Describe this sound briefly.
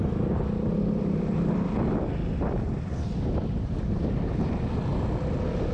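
Vespa S125 scooter's single-cylinder four-stroke engine running as it pulls away and rides off.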